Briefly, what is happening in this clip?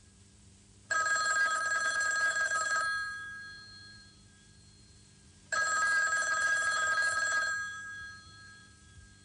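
Old rotary-dial desk telephone's bell ringing.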